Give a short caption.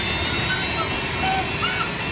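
Compressed air hissing into a decompression chamber as it is over-pressurised.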